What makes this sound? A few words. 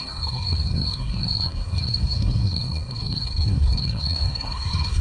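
RC airplane motor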